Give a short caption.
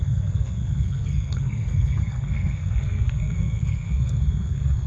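Macaques eating mango: scattered small clicks of chewing and handling fruit over a steady high-pitched drone and a low rumble.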